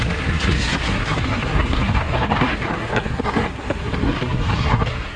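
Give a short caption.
Wind buffeting the microphone with tyre noise and rattling from a Trek Farley fat-tyre mountain bike riding a trail.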